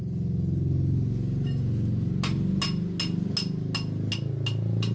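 Front axle bolt of a motorcycle wheel being tapped out of the hub: steady metal-on-metal taps, about three a second, starting about two and a half seconds in, each with a short metallic ring. A low engine drone runs underneath.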